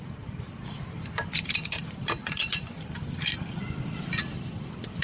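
Plastic and metal parts of a paddlewheel aerator clicking and knocking as they are handled: an aluminium shaft worked out of the black plastic paddle wheel hub and its plastic couplings. About ten sharp, irregular clicks, bunched in the middle, over a low steady hum.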